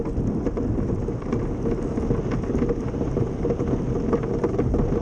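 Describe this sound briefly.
Ice boat's steel runners rumbling and scraping over lake ice at speed.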